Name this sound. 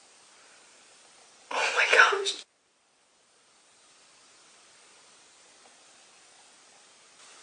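voice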